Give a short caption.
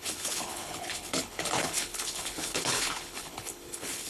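Plastic film and packing tape being slit with a box cutter and peeled off a cardboard box: irregular crinkling, tearing and sharp clicks and taps.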